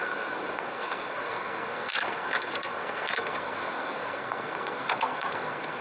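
Scattered small clicks and taps, about seven in all, of metal screws being handled and set into the plastic air filter housing of a Champion portable generator.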